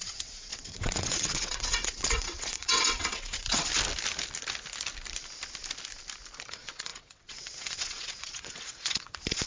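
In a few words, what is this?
paper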